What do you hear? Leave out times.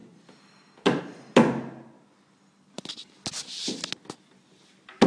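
Knocks and thunks of a white vanity stand's shelf panel being pushed and pressed into place by hand.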